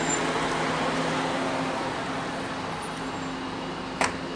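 Steady low hum of a running motor, holding several even tones over a hiss, with one sharp click about four seconds in.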